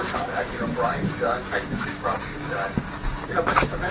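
Trading cards flipped through by hand, soft scattered flicks and slides of card against card.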